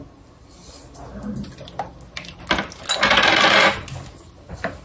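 Small clinks and taps of kitchen utensils against the crock pot, with a brief shaking rattle about three seconds in, as dried spices and bay leaves go into the soup.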